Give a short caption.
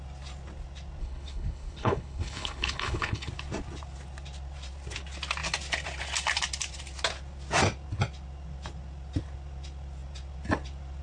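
Hands squeezing and kneading soft butter cookie dough in a bowl: intermittent sticky squelches and light knocks against the bowl.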